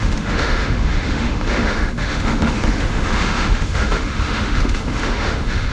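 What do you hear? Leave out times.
Mountain bike descending a loose, stony dirt trail: knobbly tyres crunching over gravel and stones with the bike rattling, over a constant low rumble of wind on the microphone.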